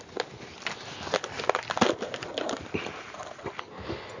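Snack packaging being handled as Cheez-It crackers are taken out: scattered crinkles and light clicks.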